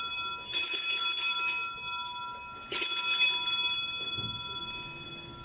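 Altar bells rung at the elevation of the chalice after the consecration. The first peal is already fading, then two more sharp ringings come about one second and two and a half seconds in, each leaving several clear bell tones that slowly die away.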